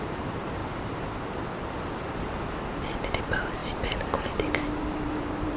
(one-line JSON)
{"title": "Ucluelet, BC, Canada - We would have ...", "date": "2013-12-15 10:29:00", "description": "We would have seen three before the coasts...", "latitude": "48.92", "longitude": "-125.53", "altitude": "6", "timezone": "America/Vancouver"}